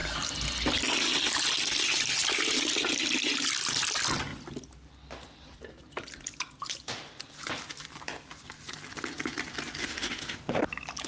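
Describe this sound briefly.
Water tap running into a ceramic sink.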